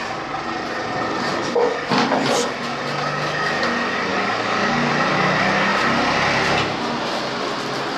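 Handling noise from a phone moving against a cotton shirt: a steady rubbing, rushing noise, broken by a few sharp knocks about one and a half to two and a half seconds in and once more near the end.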